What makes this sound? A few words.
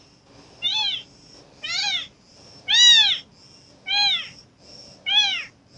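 kitten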